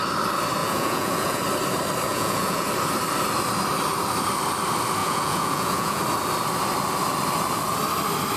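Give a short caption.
Hand-held gas torch burning with a steady hiss and a held tone as it heats and melts thermoplastic repair granules into a pothole patch.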